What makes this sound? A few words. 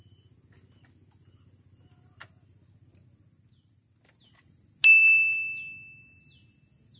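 ding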